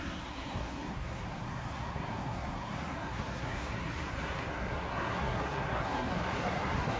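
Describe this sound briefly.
Diesel freight locomotives approaching: a steady rumble that grows gradually louder.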